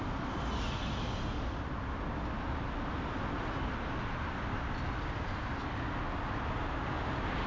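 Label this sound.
road traffic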